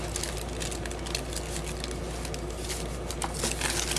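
Dry waxed deli paper crinkling and crackling as sheets are handled and laid down onto wet paint, in scattered light clicks and rustles.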